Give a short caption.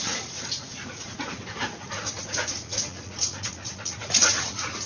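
A dog panting faintly.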